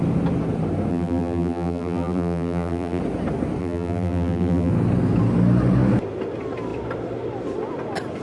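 A passenger train running, with a steady low rumble and hum. About six seconds in the sound drops suddenly to a quieter rumble with faint voices.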